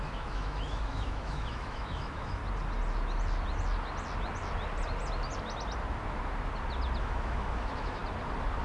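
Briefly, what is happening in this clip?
Songbirds singing quick, high chirping phrases in three spells.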